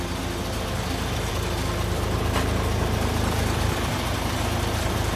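Isuzu Giga heavy truck's diesel engine idling steadily, a low, even engine note.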